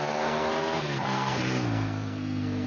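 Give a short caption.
Suzuki SV650 V-twin with a MIVV Oval exhaust accelerating hard toward the microphone, its note climbing steadily.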